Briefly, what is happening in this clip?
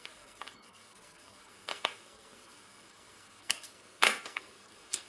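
Hand-stitching leather: a scattering of short, sharp clicks and scrapes as needles and thread are worked through the stitching holes, several coming in quick pairs.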